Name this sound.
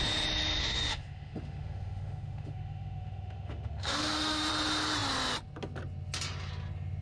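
cordless drill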